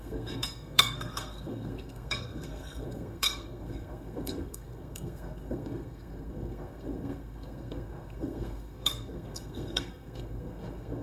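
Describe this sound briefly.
Eating crispy battered fried shrimp with a fork: scattered sharp clicks and clinks of cutlery against dishes.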